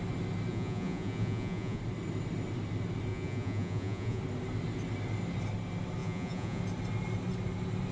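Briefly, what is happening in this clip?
Heavy diesel mining machinery running with a loud, steady engine drone.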